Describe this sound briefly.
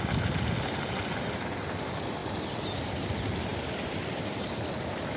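Field ambience: insects chirping steadily over a soft, even rushing noise.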